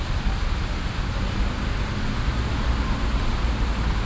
paris, hotel de ville, fountain
a large sprinkling fountain ensemble parallel to the rue de rivoli with dense traffic
cityscape international - social ambiences and topographic field recordings